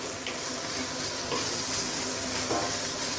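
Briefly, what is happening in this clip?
Fried rice sizzling on high heat in a stainless steel wok while a wooden spatula stirs and turns it. There is a steady sizzle.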